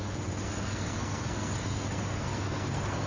Recorded outside my window with my new Zoom IQ7 with IPhone SE2020. Bells of the Benedictine Abbey a few blocks away ring, then bells from another church join in. A few seconds after they stop you can hear some sort of mobile machinery approaching in the distance, and cars going by in the distance.
Atchison, bells, bird, blue-jay, church-bells, field-recording, small-town